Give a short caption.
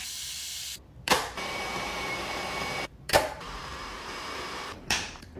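Handheld JOVS IPL hair-removal device running.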